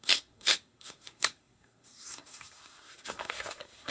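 Paper being handled: a few short, sharp rustles in the first second and a half, then a longer rustle near the end as a large sheet of paper is lifted up.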